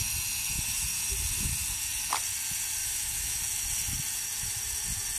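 Mechanical clockwork self-timer of a Minolta SR101 film SLR running down after release: a steady buzzing whir that holds at an even level.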